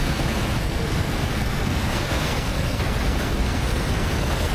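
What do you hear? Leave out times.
Loud, steady roar of the Rhine Falls' water at close range, with wind buffeting the microphone.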